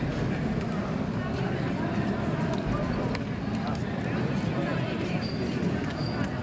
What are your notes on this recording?
atmosphere in the core of the town towards the end of war; tower bells ringing 11a.m., a few commentaries of citizens about taking care